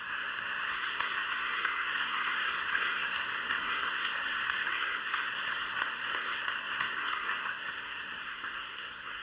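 Audience applauding steadily in a concert hall, fading away near the end.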